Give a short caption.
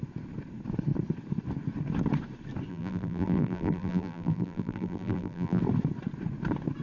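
Mountain bike descending a rough trail: irregular clattering and knocking from the tyres, chain and frame jolting over the ground, with a constant low rumble.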